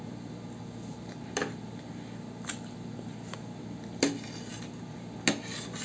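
Metal spoon and fork clinking and scraping against a plate while eating, a handful of separate clinks with the loudest about four seconds in.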